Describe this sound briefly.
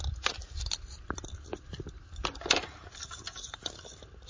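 A carp flopping on dry, cracked mud and being grabbed by hand: an irregular string of soft slaps, thuds and crunchy clicks.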